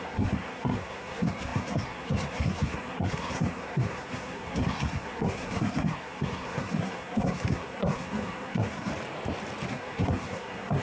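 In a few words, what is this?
grinding stone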